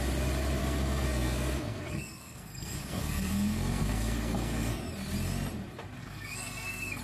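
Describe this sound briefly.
Heavy diesel engine of the working machinery, its pitch rising and falling again and again as it is revved under load, with a couple of sharp knocks along the way.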